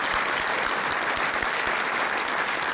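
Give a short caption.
Audience applauding: many hands clapping in a dense, steady round of applause.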